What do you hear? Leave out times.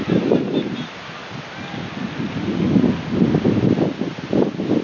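Wind buffeting the microphone in irregular gusts.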